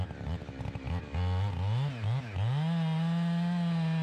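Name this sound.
chainsaw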